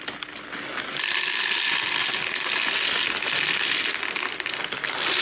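Nesquik chocolate cereal balls pouring from a crinkling plastic bag and rattling into a plastic container. There is a long pour starting about half a second in, then a shorter one near the end.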